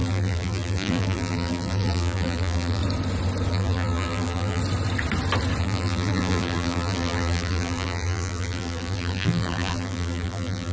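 Water trickling and splashing beside the boat's hull as a jug fishing line is worked in the water, over a steady low rumble, with three faint knocks spread through.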